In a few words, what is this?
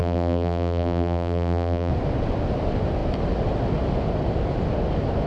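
wind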